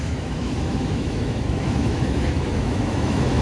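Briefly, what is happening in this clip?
Freight train cars rolling past close by.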